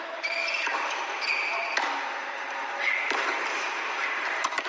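Tennis rally on a hard court: sharp ball strikes on the racket about every second and a half, with short shoe squeaks early on, over a steady hall noise. The sound is thin and band-limited, from a re-recorded stream.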